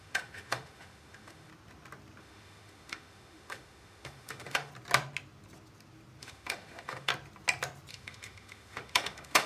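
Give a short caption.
Scattered plastic clicks, taps and knocks of hands handling a toy RC off-road truck's battery compartment: opening the cover and fitting the battery pack. A low steady hum sits underneath.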